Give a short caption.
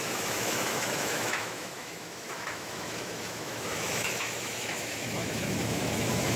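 Threshing machine running, a loud steady rushing noise of the machine and crop being thrashed.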